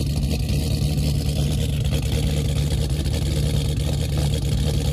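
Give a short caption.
Whipple-supercharged Hellcat 6.2-litre Hemi V8 idling steadily on stock exhaust.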